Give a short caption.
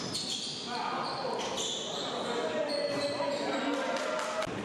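A basketball bouncing on a gym floor amid players' shouts and chatter, echoing in a large hall.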